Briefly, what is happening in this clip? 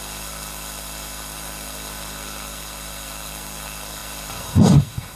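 Steady hiss and mains hum from a live microphone channel.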